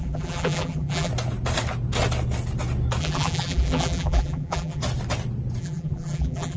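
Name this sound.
potting mix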